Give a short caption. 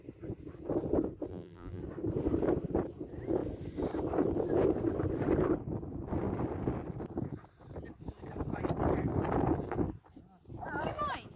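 German Shepherd dogs play-fighting, with rough growling that comes and goes.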